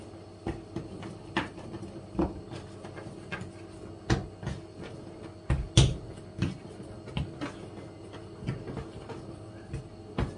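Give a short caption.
Hands patting and pressing rounds of baklava dough flat on a wooden table.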